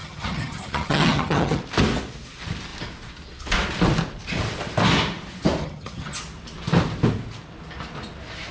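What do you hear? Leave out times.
A string of sharp knocks and bangs, irregularly spaced.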